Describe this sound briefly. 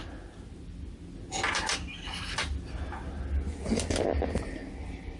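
Clicks and a short rattle of small hard parts as a 1/14-scale model truck's fifth-wheel coupling mechanism is taken apart by hand.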